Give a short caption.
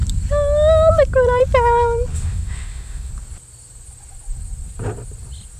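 Insects, crickets by the tags, keep up a steady high-pitched drone.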